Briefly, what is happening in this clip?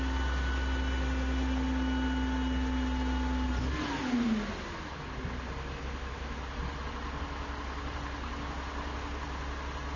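A 1996 Volvo WX64 garbage truck's diesel engine runs steadily at raised revs with a held whine.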